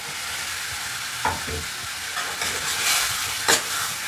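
Tomato masala sizzling in a stainless steel kadhai as sev (crisp gram-flour noodles) is poured in and stirred through with a steel ladle. The ladle knocks and scrapes against the pan a few times.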